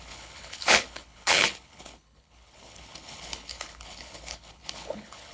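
Plastic bubble-wrap packaging being torn open and crinkled by hand: two loud rips about a second and a second in, then lighter crinkling.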